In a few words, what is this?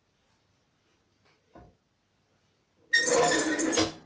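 shoe press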